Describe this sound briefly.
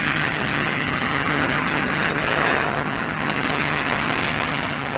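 A vehicle passing.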